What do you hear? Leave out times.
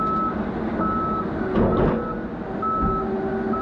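Diesel engine of a heavy logging machine running steadily with a log grapple at work.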